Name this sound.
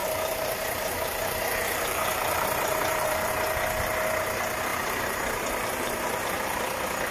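truck engine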